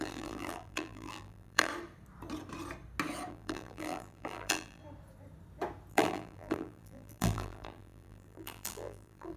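Steel ladle stirring thick mashed green gram curry in an aluminium pressure cooker, scraping and clinking against the pot in irregular strokes. A duller knock comes near the end.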